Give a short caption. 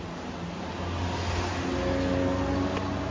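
A motor vehicle passing by.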